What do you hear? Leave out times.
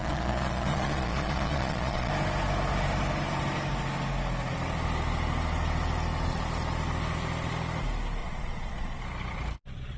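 Diesel tractor engines running hard under load as they haul loaded trolleys up a sand slope, the engine note rising and falling with the effort.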